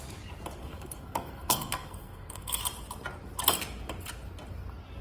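A handful of irregular light clicks and knocks over a faint low background hum, the sharpest about one and a half and three and a half seconds in.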